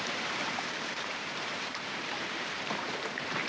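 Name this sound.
water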